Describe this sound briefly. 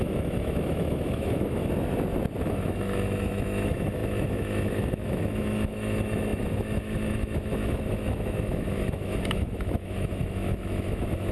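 Quadro 350D tilting three-wheel scooter's single-cylinder engine running under way uphill, heard from the rider's chest, its pitch rising and falling with the throttle through the bends.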